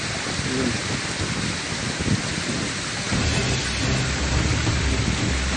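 Rushing water of a rocky mountain stream near a waterfall: a steady hiss, with a deeper rumble coming in about three seconds in.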